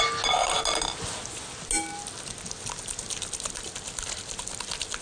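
Light clinks of a metal spoon against a mesh strainer and glass bowl while yogurt-marinated lamb is drained, several in the first second and one sharper ringing clink about two seconds in, then faint tapping.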